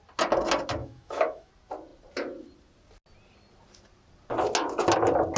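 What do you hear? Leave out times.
Large smooth stones knocking and scraping on a rusty steel sheet as they are set down and shifted into place.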